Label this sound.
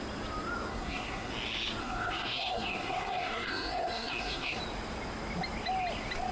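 bird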